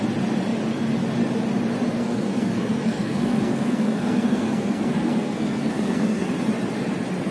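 Steady background hum and hiss of a large exhibit hall, unchanging, with no distinct events.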